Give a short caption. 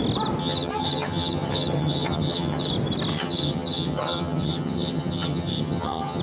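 Night insects chirping.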